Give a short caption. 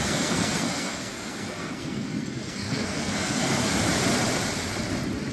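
Small waves breaking and washing up on a sandy shore.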